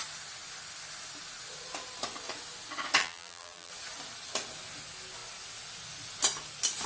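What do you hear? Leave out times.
Oyster mushrooms frying with a steady sizzle in a metal wok of yogurt-and-spice paste, stirred with a steel spatula that clicks and scrapes against the pan many times.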